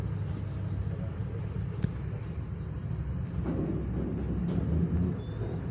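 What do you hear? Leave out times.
Inside a moving Mercedes-Benz Ayco Magno Sport G1 city bus: the engine runs with a steady low drone, mixed with road noise and a few light rattles and clicks from the body.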